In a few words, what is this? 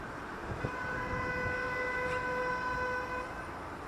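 car horn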